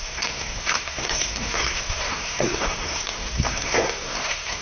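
Chopped onions and ginger-garlic-green-chilli paste sizzling in hot oil in a stainless steel kadhai, with a steel ladle scraping and clicking against the pan as it stirs.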